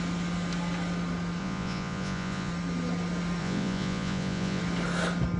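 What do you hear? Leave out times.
Steady low background hum.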